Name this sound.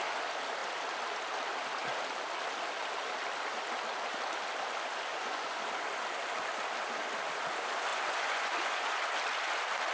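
river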